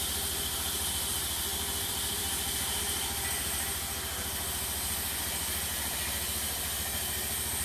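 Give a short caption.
Large sawmill band saw running steadily, its blade sawing lengthwise through a rain tree log, over a constant low motor hum.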